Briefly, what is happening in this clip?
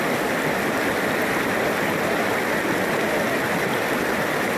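Shallow creek running over rocks and stones: a steady, even rush of water.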